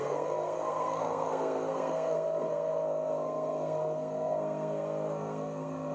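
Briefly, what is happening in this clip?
Electric jigsaw running and cutting a circular hole through a plastic cooler lid.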